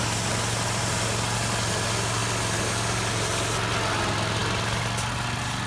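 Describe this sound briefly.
The small engine on a Graco LineLazer MMA 98:2 walk-behind line striper runs at a steady pitch.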